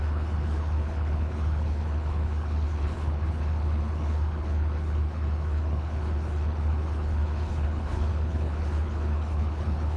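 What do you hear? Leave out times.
Bus engine driven hard at a steady cruising speed, a loud even low drone heard from inside the saloon, with road and tyre noise over it.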